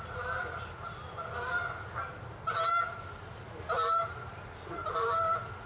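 Geese honking over and over, about one call a second, the two loudest honks about three and four seconds in.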